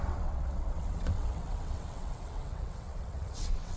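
Low, steady background rumble with faint hiss, fading slightly, and one light click about a second in.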